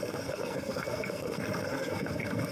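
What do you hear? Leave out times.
Underwater ambience picked up by a diver's camera.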